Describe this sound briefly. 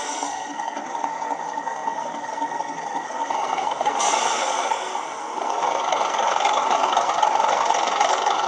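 ESU LokSound hifi sound decoder in a model Class 37 diesel locomotive playing the English Electric V12 diesel engine sound through the model's small speaker as the train runs.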